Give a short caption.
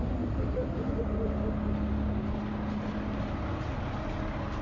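City street traffic noise.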